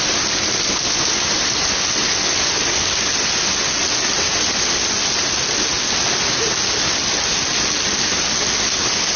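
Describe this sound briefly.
Heavy rain pouring down steadily, hissing on pavement and drumming on a plastic wheelie-bin lid.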